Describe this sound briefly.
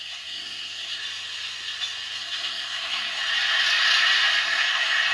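Model-railway sound decoder playing a Class 28's Crossley two-stroke diesel engine.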